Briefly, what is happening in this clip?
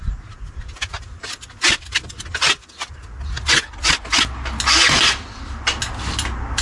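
Ryobi AirStrike cordless nailer driving nails into wooden battens.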